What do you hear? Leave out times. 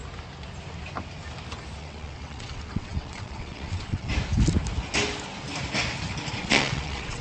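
Wind buffeting the microphone outdoors, a steady low rumble, with scattered scuffs and knocks as the camera is carried while walking.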